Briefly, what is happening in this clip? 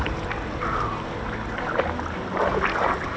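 Sea water sloshing and splashing against shoreline rocks, with wind buffeting the microphone as a low rumble and a few sharp knocks.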